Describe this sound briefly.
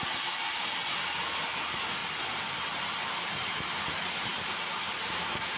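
Vertical band sawmill ripping a bengkirai hardwood timber: a steady, loud hiss of the blade in the cut, its highest edge dropping out for a moment a few times, with an odd light knock.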